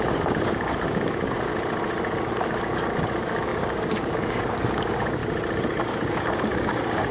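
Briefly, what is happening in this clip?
Boat's outboard motor running steadily at low speed.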